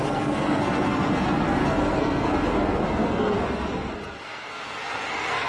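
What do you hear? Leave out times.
Small diesel shunting locomotive running as it drives slowly past.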